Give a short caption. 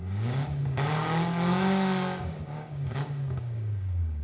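Semi-modified Maruti Gypsy's engine revving hard under load on a steep muddy off-road climb, its pitch rising and falling again and again as the throttle is worked.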